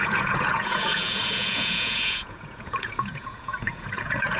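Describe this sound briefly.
A scuba diver breathing through an open-circuit regulator, heard underwater.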